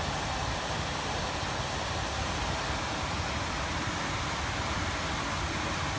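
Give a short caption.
Heil gas furnace blower, a squirrel-cage fan wheel, running: a steady rush of moving air over a low motor rumble. The blower is failing, turning too slowly to move enough air, which was freezing up the A/C coil.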